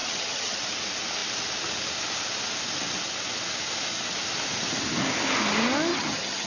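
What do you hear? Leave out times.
A steady, loud hiss.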